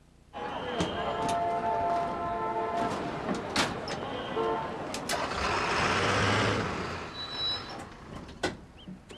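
Delivery truck sounds that start suddenly about half a second in: a vehicle running, with several sharp knocks and a burst of hiss around the middle.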